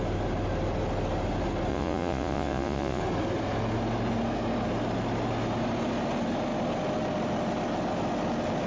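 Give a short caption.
1977 Caterpillar D8K crawler dozer on the move, its diesel engine running loud and steady.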